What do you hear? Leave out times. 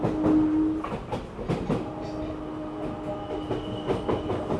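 Odakyu 1000 series electric commuter train running between stations, heard from inside the car: a steady electric hum with wheels clacking and knocking over rail joints.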